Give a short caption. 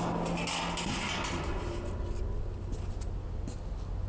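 Sheet-metal truck parts being handled on concrete.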